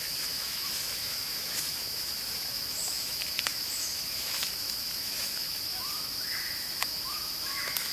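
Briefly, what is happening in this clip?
Steady high insect drone.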